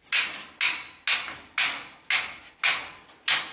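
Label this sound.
hammer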